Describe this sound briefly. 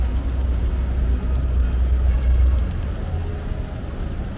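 Busy city-street traffic: cars driving past in a continuous wash of engine and tyre noise.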